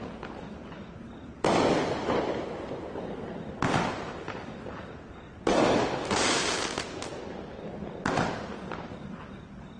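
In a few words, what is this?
firework cake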